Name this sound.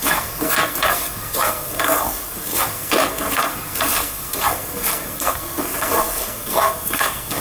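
spatula stirring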